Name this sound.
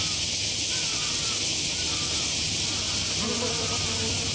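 insects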